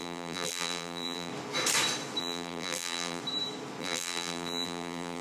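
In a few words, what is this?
medical laser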